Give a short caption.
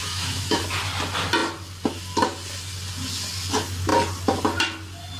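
Metal spoon stirring a frying onion-tomato masala in an aluminium pot: irregular scrapes and knocks against the pot over a steady sizzle, with a low steady hum underneath.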